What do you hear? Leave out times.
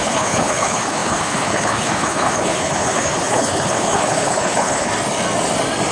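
Handheld butane kitchen torch running with a steady, loud roaring hiss while flame-searing sushi nigiri.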